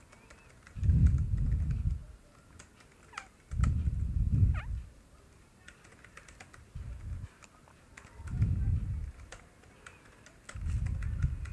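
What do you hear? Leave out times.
Typing on a computer keyboard, irregular single keystrokes with short pauses.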